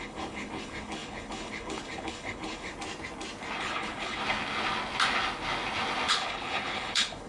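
Motors of a 3D-printed robot arm whirring and ticking as the arm moves. The whirring swells about halfway through, and three sharp clicks come in the last few seconds, the last the loudest.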